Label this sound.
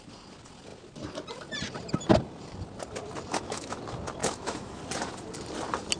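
footsteps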